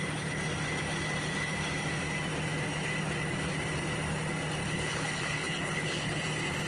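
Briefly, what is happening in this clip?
Bandsaw running and slitting a 1¼-inch brass round bar lengthwise, the stock pushed into the blade with a lead hammer. A loud, steady cutting noise with a low hum under a thin high whine.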